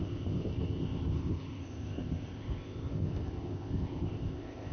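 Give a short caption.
Electric RC scale rock crawler climbing over rocks: a steady whine from its motor and gearbox.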